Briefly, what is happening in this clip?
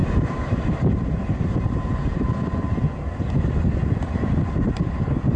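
GE AC4400CW diesel locomotive idling while it is turned on a roundhouse turntable, with a steady high whine over the engine rumble.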